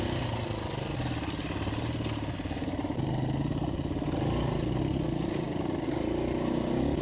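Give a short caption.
Off-road dirt bike engine heard from the rider's own bike, running on and off the throttle as it picks its way along a rough trail.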